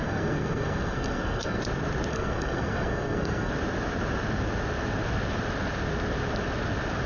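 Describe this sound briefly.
Hot air rework gun blowing steadily at close range onto a phenolic resin-bonded PCB, with a faint hum under the rush of air. A handful of sharp isolated clicks and pops break through as the heated board crackles and its layers begin to delaminate.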